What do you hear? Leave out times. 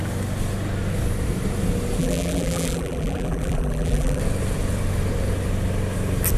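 Bass boat's electric trolling motor running with a steady low hum.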